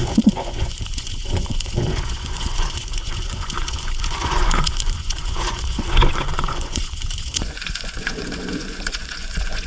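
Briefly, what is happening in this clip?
Underwater ambience picked up by a camera in its housing, played at double speed: a steady watery hiss with scattered fine crackling.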